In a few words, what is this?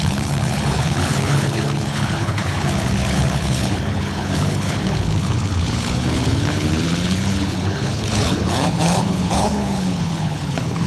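car engine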